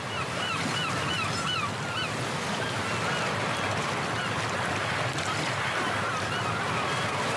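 Steady background hiss with a run of short squeaky chirps, about three a second, that thin out and come back more faintly midway.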